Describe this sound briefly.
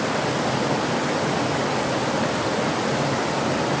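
Shallow rocky river rushing and splashing over stones in small rapids, a steady noise of running water.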